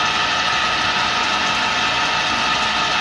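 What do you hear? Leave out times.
CNC end mill slot-milling a large metal ring under automatic program control: a steady machining whine made of several held tones over a noise of cutting.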